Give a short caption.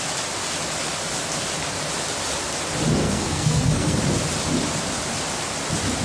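Heavy rain pouring steadily, a dense even hiss.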